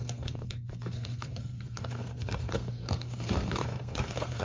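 Plastic mailer bag crinkling and crackling as it is torn open and rummaged through by hand, busiest and loudest in the second half.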